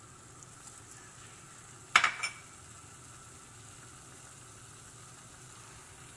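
A short clatter of three quick knocks against a metal cooking pot about two seconds in, as sliced tomatoes go in on top of the raw pork, over a faint steady hiss.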